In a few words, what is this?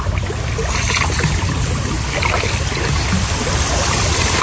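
rain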